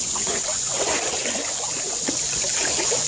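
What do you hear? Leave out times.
River water sloshing and splashing in short irregular strokes as Giant Schnauzers wade and paddle.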